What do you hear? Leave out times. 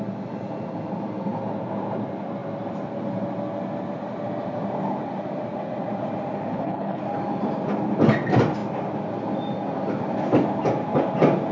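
JR Kyushu 305 series electric train heard from inside a motor car, pulling away.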